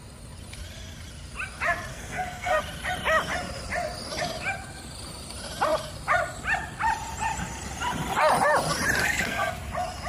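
Kerry Blue Terriers barking in a run of short barks, starting about one and a half seconds in, with the loudest burst of barks near the end.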